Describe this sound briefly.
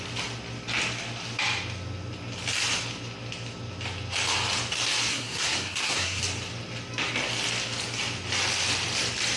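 Clear plastic wrapping crinkling and rustling as an air rifle is pulled out of its bag.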